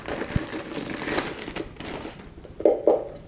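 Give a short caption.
Packaging of a new hard drive enclosure crinkling and rustling as it is unwrapped.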